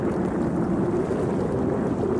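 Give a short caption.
Wind buffeting the microphone: a steady low rumble, with a faint wavering hum running through it.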